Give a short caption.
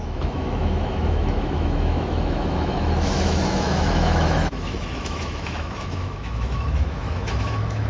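A train at a station platform.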